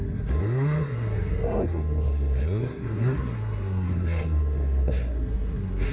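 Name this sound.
snowmobile engine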